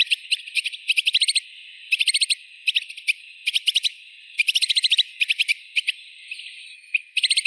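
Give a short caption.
White-winged snowfinch calling.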